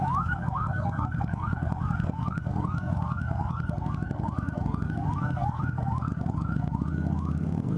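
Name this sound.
siren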